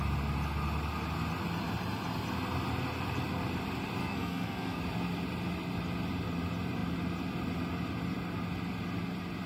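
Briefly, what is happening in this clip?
Kubota M6040SU tractor's four-cylinder diesel engine running under load as it drives a rotavator through wet mud.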